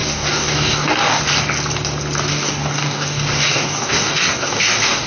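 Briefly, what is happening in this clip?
Hausa potato pieces simmering in a little broth in a steel pan: a steady sizzling, bubbling hiss as the liquid boils down, with occasional sharp pops and clicks.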